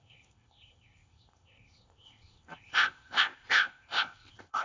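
A puppy barking five times in quick succession, starting about three seconds in, short high barks. Faint chirping comes before the barks.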